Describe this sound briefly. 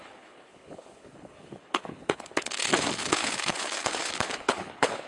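Fireworks going off.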